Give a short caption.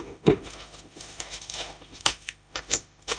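A cardboard gift box being opened by hand: scattered light taps and knocks as the lid comes off.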